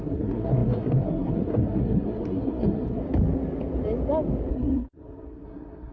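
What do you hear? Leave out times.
Steady hum of commercial kitchen equipment with a constant low tone, broken by knocks and thumps as a pizza is cut with a rocker blade and handled on a steel counter.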